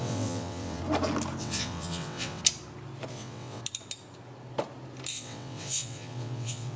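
Ratchet wrench on a socket extension clicking in short irregular runs as it is swung back and forth, loosening the fixing bolt of an engine's camshaft position sensor.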